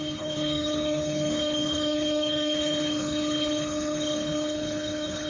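CNC router spindle whining at a steady pitch while its end mill cuts a contour through walnut.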